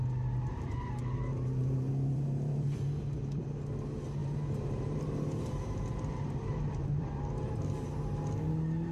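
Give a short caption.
Seat Ibiza FR 20VT's turbocharged 20-valve four-cylinder engine, fitted with a K04-001 hybrid turbo, running hard at high revs from inside the cabin. There are brief dips and rises in pitch at gear changes and lifts, and tyres squeal at times through the corners.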